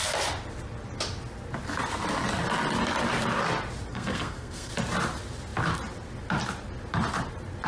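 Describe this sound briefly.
A steel taping knife spreading and scraping wet joint compound across a drywall ceiling patch in irregular strokes, some sharp and loud.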